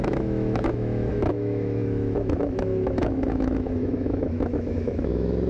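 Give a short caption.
Yamaha YZF-R1's inline-four engine under way on the road, its pitch climbing and dropping as the throttle opens and closes through the gears.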